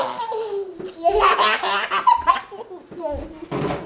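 A toddler laughing while being bounced in a horsie-ride game: a long squeal that falls in pitch, then a run of shorter bursts of laughter.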